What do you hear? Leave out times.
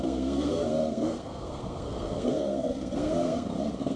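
Beta Xtrainer dirt bike's two-stroke engine being ridden along a trail, its pitch rising and falling over and over as the throttle is opened and closed.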